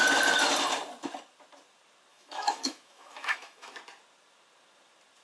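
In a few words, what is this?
sewing machine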